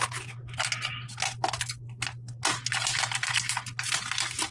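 Black plastic foil wrapper crinkling and crackling as it is torn open and handled, in sharp irregular crackles.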